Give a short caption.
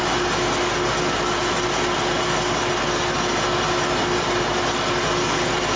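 Sawmill shop machinery running steadily, a loud even noise with a constant hum.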